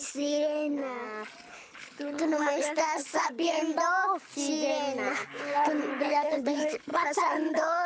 Speech > Conversation / Crowd
VOCAL - SIRENA CANTAN NIÑAS CON VACA DE FONDO - PERU
Vocal Sound. Girls singing together in unison a huayno, a typical Andean rhythm. A cow can be heard nearby.